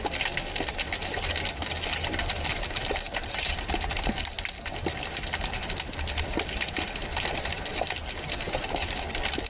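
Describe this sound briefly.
Underwater ambience heard through the camera: a dense, irregular crackle of small clicks over a steady low rumble.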